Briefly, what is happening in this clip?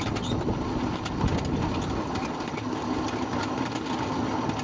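Small engine of a ridable miniature-railway locomotive running steadily as the train rolls along the track, with scattered clicks and rattles from the wheels and rails.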